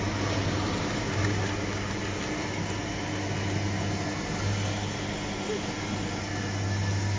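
Coin-operated kiddie train ride running, its motor giving a steady mechanical hum with a low drone that swells and fades several times.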